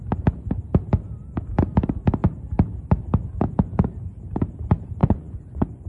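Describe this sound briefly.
Fireworks display.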